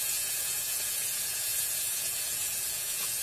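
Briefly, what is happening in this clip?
Soaked chana dal and fried onion-tomato masala sizzling steadily in a hot pressure cooker.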